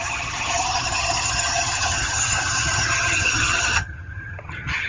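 Aerosol can of disinfectant spray being sprayed in one long continuous hiss, cut off suddenly near the end as the nozzle is released.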